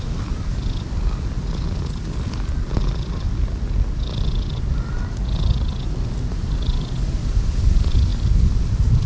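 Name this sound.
cat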